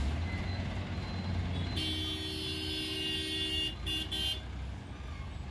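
A vehicle horn sounds twice: a long blast starting about one and a half seconds in, then a short one. Underneath is a steady low engine rumble from street traffic.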